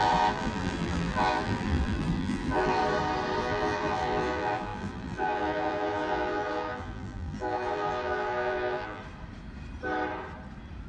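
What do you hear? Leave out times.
Freight train passing with its locomotive horn sounding about a dozen long and short blasts, the grade-crossing warning pattern.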